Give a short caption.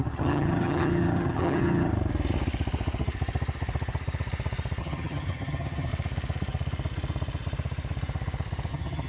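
125cc pit bike's single-cylinder four-stroke engine running steadily after winter storage.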